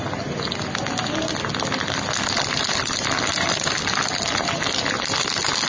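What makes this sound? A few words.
frying oil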